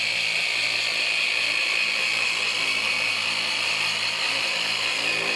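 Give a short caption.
Handheld electric polisher with a foam pad running steadily against car paint: a constant whine over a low hum.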